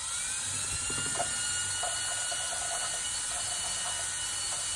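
Small electric drill running, spinning an engine valve in its seat in a Toyota 2.5-litre cylinder head to lap it with valve grinding compound. The whine climbs in pitch over the first half second as the drill spins up, then holds steady.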